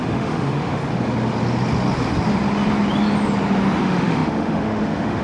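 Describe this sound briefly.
City buses' diesel engines and street traffic running steadily below.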